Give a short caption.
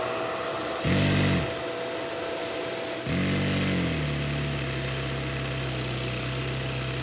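Dyson Ball DC41 Animal vacuum cleaner running with a steady whine while its suction drives a small Lego vacuum engine, which runs with a fast buzz.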